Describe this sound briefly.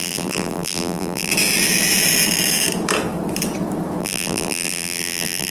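Glass-cutting wheel of a bottle cutter scoring a wine bottle as it is turned by hand and pressed down firmly.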